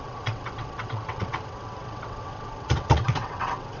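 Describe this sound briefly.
Land snail feeding on a cabbage leaf, its rasping mouthparts making faint crisp clicks.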